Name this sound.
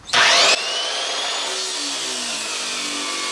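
portable generator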